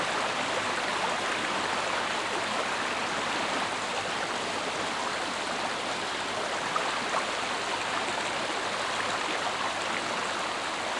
Heinerscheid, Luxemburg - Kalborn, Kalborn Mill, small stream
An einem kleinen Bach der die Aufzuchstation in der Kalborner Mühle mit Wasser versorgt und dann in die Our fliesst.
At a small stream that provides water for the research and breeding station at the Kalborn Mill and then flows into the river Our.
Luxembourg, 6 August 2012